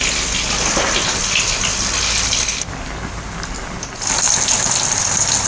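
Water bubbling at a boil in a pot on a gas stove, then, after a quieter stretch, hot oil sizzling around slices of tempeh frying in a wok. A single thump near the end.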